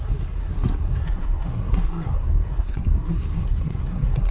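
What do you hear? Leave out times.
Road noise inside a moving car's cabin: a steady low rumble from the engine and tyres as it drives at low speed.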